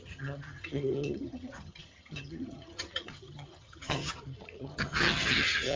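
Handling noises from a wire bird cage and a wire-mesh aviary door: scattered clicks and knocks, with a short rustle about five seconds in.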